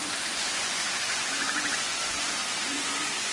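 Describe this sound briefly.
Waterfall: water falling over rock ledges and splashing into a pool, a steady rushing hiss.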